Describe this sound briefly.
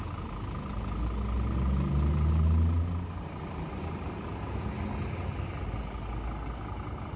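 Street traffic around a diesel fire truck.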